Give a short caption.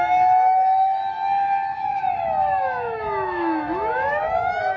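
Sirens of several Japanese fire engines and emergency vehicles in convoy, sounding together out of step.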